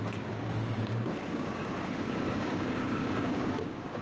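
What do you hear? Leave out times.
Metal spatula and utensils clinking and tapping against a flat pancake griddle now and then, about half a dozen sharp clinks, over a steady din of street traffic.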